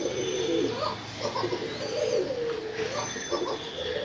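Indian fantail pigeon cooing: a continuous run of low, warbling coos that rise and fall in pitch, with a rising swoop about every second.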